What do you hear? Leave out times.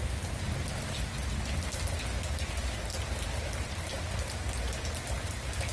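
Heavy rain pouring down, a dense steady hiss with many sharp drop strikes close by, over a steady low rumble of gusting wind.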